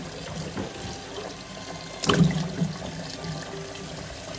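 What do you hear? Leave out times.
Kitchen tap running steadily into a stainless steel sink full of water, splashing over vegetables being rinsed.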